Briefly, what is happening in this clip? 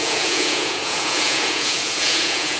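Hose spraying a hard jet of water over the poultry house's feed and water lines: a loud, steady hiss that surges and eases as the spray moves across the lines.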